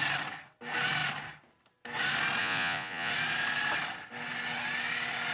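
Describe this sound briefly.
Countertop food processor motor running with a steady whine, chopping frozen strawberries and yogurt.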